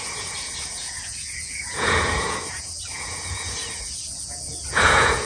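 Steady high-pitched insect chorus, with two brief louder rushes of noise about two and five seconds in.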